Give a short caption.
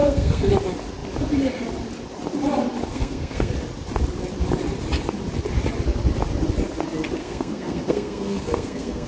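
Street ambience: passers-by talking.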